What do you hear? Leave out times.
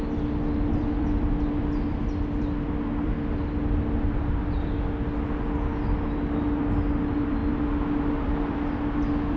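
Steady hum and rumble of a car driving at an even pace.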